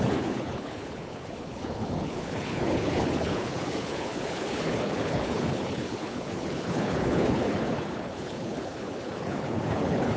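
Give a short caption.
Wind buffeting the microphone over a choppy sea.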